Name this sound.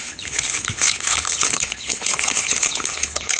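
paper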